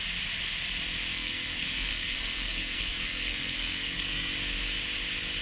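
Dirt bike engine running under way, its pitch climbing slowly as the bike gathers speed, under heavy wind rush on the camera's microphone.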